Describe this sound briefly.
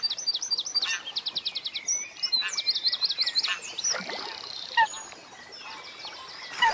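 Several wild birds singing and calling over one another: a busy chorus of rapid high trills and chirps.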